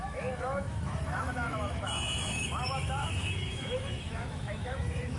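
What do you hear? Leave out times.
Many motorcycles running past in a slow procession, a steady engine rumble under loud overlapping voices.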